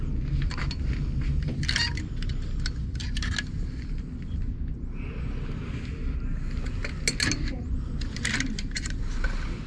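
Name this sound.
clothes hangers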